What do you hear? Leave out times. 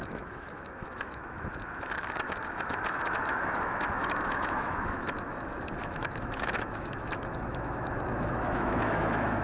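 Wind rushing over a small camera's microphone while riding along a bike path.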